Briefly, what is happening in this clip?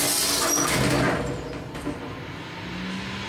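Schindler lift.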